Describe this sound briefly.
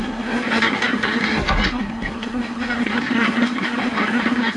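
Electric drain-snake machine running, its motor giving a steady hum while the spinning cable rattles as it is fed down into a clogged main sewer line.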